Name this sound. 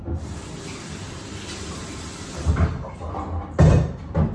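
kitchen sink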